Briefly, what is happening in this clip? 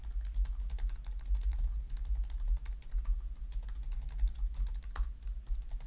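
Fast typing on a computer keyboard, a steady stream of light key clicks, over a low steady hum.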